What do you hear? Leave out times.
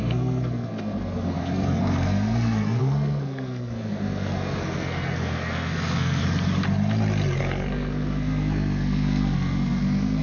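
Lamborghini engine revving and accelerating hard, its note rising and falling several times.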